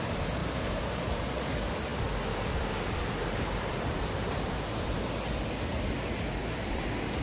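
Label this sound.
stream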